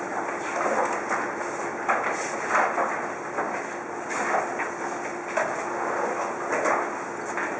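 Paper rustling and book pages being leafed through, with scattered soft handling and scraping noises, over a faint steady hum.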